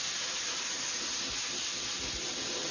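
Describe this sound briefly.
Air-fed spray gun spraying glue onto a door panel board and padding: a loud, steady hiss in four long runs, cut off cleanly each time the trigger is released.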